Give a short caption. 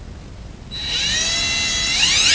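Cordless drill driving a screw through a door frame into the framing: a first run whose whine climbs in pitch as it speeds up, a short pause.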